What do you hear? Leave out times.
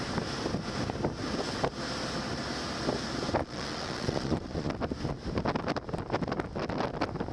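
Wind buffeting the microphone on a ship's open deck, in uneven gusts, over a steady rush of sea and vessel noise with a constant high hiss.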